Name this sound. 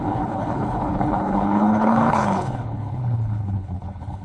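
car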